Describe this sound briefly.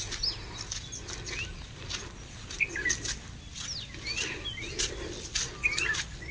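Several wild birds calling, a running mix of short chirps and whistled notes, with many sharp clicks scattered throughout.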